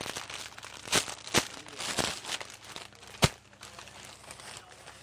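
Plastic packet wrapping crinkling and rustling as a packed dupatta is handled and pulled out, with several sharp crackles, the sharpest about three seconds in.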